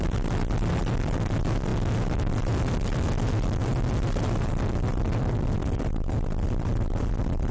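Porsche 968's 3.0-litre inline-four running hard under racing load, loud and steady, with wind and road noise.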